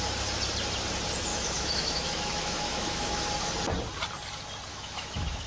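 Narrowboat engine running at low revs with a steady low rumble as the boat moves slowly into a canal lock. Two brief thumps come about three and a half and five seconds in.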